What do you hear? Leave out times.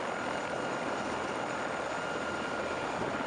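Turbine helicopter running on the ground with its rotor turning: a steady loud rush with a high, steady whine.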